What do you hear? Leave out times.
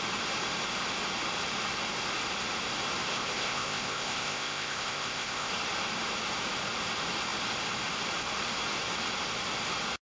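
Steady road and wind noise of a car driving, heard inside the cabin.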